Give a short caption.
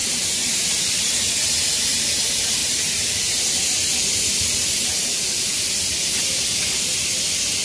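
A steady high hiss that does not change.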